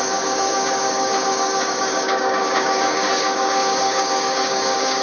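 Metal lathe running steadily with several steady gear and motor tones, under a continuous rasping hiss as rust is scoured off the pulley spinning in its chuck.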